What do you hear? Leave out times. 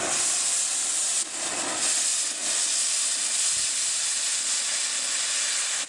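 Steam traction engines hissing loudly as they vent steam. The first blows off a tall plume in a steady hiss.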